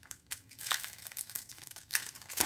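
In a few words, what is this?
card pack wrapper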